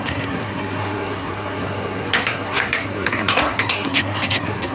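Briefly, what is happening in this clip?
Metal ladle clinking and scraping against a stainless steel pot while serving stew into a ceramic bowl, in irregular knocks and scrapes. A steady low hum runs underneath.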